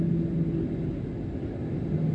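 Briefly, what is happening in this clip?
Boeing 737-800's CFM56 turbofan engines running, heard from inside the cabin as a steady rumble with a low hum.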